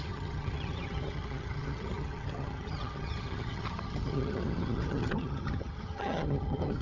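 Maruti Suzuki Swift Dzire's 1.3-litre four-cylinder diesel engine idling steadily, a low rumble with a constant hum over it. In the second half come a few knocks as the car door is opened and shut.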